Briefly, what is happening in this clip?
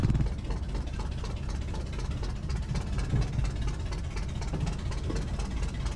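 Ford F-150's V8 breathing through long-tube headers and straight-piped true dual exhaust with no catalytic converters, running at low speed while the truck is backed and pulled forward, heard from inside the cab.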